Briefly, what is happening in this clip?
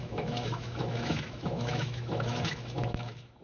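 Consul 16 kg top-load washing machine agitating a heavy load of rugs: a steady motor hum under water sloshing and swishing in a quick, regular rhythm.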